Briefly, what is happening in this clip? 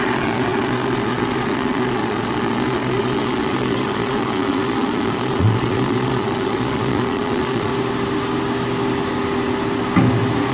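Aljon 580 scrap-car baler's engine and hydraulics running steadily with a constant hum.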